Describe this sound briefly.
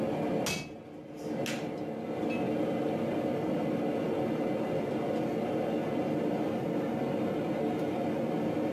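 Sledgehammer blows driving a handled punch into a glowing steel hammer head held in tongs on an anvil, the blows coming in rapid runs with several short pauses between them.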